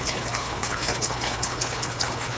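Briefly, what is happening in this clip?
Cardigan Welsh corgi chewing broccoli: faint, irregular crunchy clicks.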